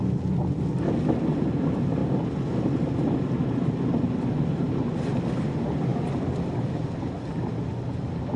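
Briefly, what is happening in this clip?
A vehicle engine runs steadily while tyres splash through standing water in heavy rain.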